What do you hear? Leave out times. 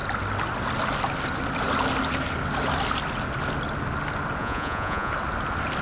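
DHC-3 Turbo Otter floatplane's PT6A turboprop running at idle.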